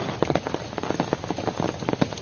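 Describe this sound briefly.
Rain falling on a surface, a dense irregular patter of drops.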